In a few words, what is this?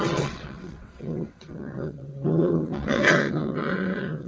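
puppy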